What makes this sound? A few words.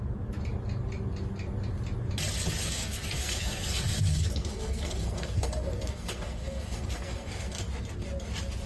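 water tap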